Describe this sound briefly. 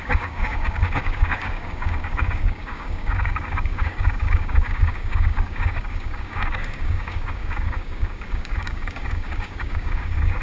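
Mountain bike ridden along a rough dirt track: wind buffets the GoPro's microphone in a constant low rumble, and the bike rattles and knocks over the bumps.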